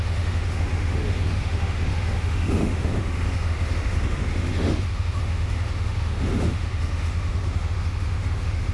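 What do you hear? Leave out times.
BMW motorcycle engine idling steadily with a low hum while the bike stands still.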